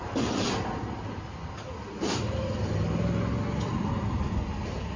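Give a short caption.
City street traffic: a steady low rumble of passing vehicles.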